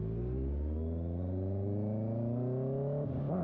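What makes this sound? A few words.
motorcycle engine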